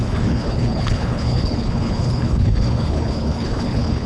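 Crickets chirping in a steady high-pitched pulsing chorus over a low, steady rumble of the night city, with a faint click about a second in.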